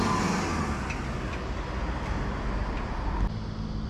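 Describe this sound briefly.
Road traffic: a car passes close by.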